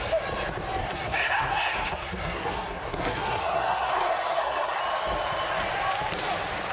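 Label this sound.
wrestling ring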